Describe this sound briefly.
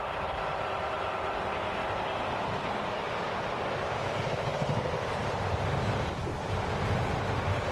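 A container freight train hauled by a Class 86 electric locomotive passing close by at speed: the locomotive goes by early on.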